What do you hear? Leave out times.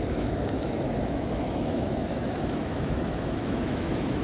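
Steady rushing of a mountain river and its small waterfalls.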